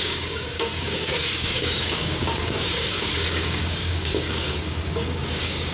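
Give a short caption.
Beef, tomatoes and spices sizzling in hot oil in a pressure cooker while a wooden spoon stirs them. The sizzle swells and fades with each stir.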